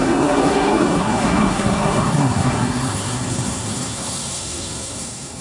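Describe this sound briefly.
End of the soundtrack.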